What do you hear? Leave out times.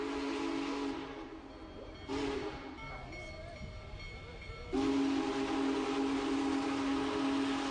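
Union Pacific Big Boy No. 4014, a 4-8-8-4 steam locomotive, blowing its deep chime steam whistle in a series of long blasts with brief gaps.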